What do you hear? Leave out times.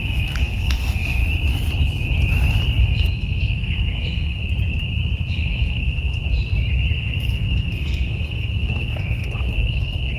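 A continuous high-pitched trilling chorus of insects, steady throughout, over a low background rumble with a few faint ticks.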